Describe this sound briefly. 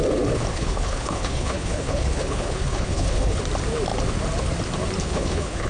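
Herd of Icelandic horses on the move with riders, hooves on a dirt track and grass heard from horseback over a steady low rumble.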